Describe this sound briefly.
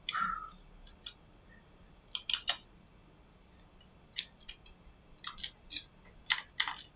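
Small, scattered clicks and taps of metal tweezers and a plastic spudger on the internals of a Redmi Note 9 Pro smartphone as its flex connectors are unclipped and the motherboard is lifted out.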